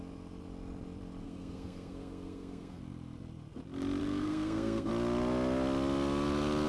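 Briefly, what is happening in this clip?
Kawasaki KLX 150 single-cylinder four-stroke engine, tuned without a bore-up and fitted with an aftermarket exhaust, pulling hard under acceleration. Its pitch climbs and drops back at each gear change.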